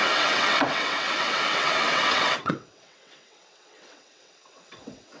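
Gas hand torch on a yellow Bernzomatic MAP-Pro cylinder burning with a steady hiss, shut off abruptly a little under three seconds in. A sharp click about a second in; faint handling sounds after the flame goes out.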